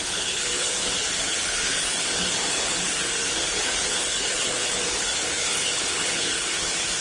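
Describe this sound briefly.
Small radio-controlled toy helicopter flying, its electric motors and stacked twin rotors making a steady high whirring hiss, with a faint hum underneath that shifts in pitch as it manoeuvres.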